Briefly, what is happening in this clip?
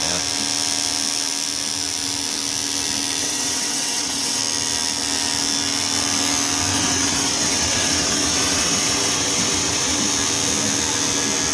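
AC TIG welding arc buzzing steadily with a high hiss as a crack in an aluminium mountain bike frame is welded.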